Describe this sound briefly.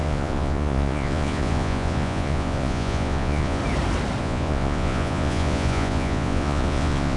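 Steady wind buffeting the microphone over the wash of water in a strait, with a low rumble underneath.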